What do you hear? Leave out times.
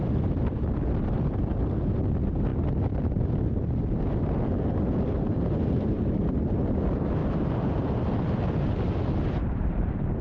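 Freefall airstream blasting over the camera microphone during a tandem skydive: a loud, unbroken rush of wind noise.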